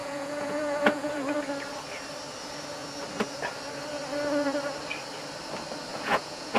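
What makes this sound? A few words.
insect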